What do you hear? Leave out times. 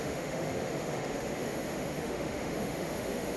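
Steady rush of water pouring over a rock spillway, an even noise without change.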